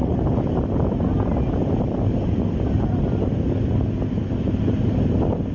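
BEML stainless-steel EMU local train running at speed, heard from on board: a loud, steady rumble of wheels on the track with wind buffeting the microphone.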